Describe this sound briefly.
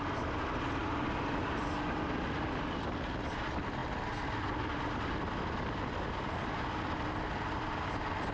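Royal Enfield single-cylinder motorcycle engine running under way, mixed with wind and road noise.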